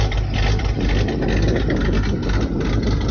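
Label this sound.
car exhaust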